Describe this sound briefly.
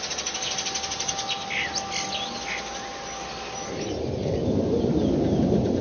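Small songbirds chirping and calling.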